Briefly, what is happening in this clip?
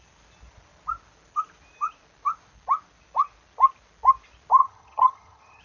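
White-breasted waterhen calling.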